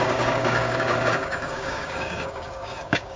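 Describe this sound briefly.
Benchtop drill press running with a 1-inch Forstner bit boring a shallow flat-bottomed countersink into a wooden board: a steady motor hum under the scraping of the cut.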